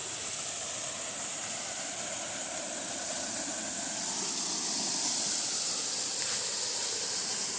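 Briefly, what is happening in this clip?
Two small waterfalls pouring over rock into a pool: a steady rush of falling, splashing water.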